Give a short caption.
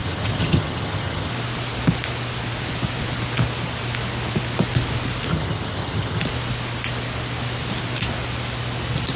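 Baby Sulcata tortoises biting and tearing crisp leafy greens: sparse, irregular sharp little crunching clicks.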